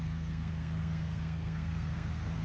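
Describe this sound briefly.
Passenger ferry's engine running steadily underway, a low even drone with a constant hum, over a steady rushing hiss.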